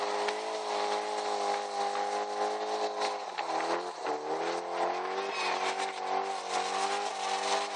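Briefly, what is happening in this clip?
Nissan 240SX (S13) coupe's SR20DET engine held at high, steady revs during a burnout, with the hiss of the spinning rear tyres.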